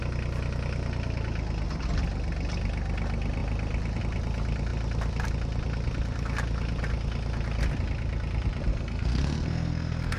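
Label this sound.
toy tractor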